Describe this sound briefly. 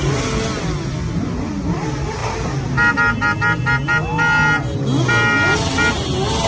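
Vehicle horns honking over motorcycle engines revving up and down.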